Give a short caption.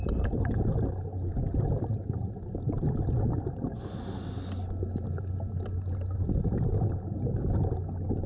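Scuba diver breathing through a regulator underwater.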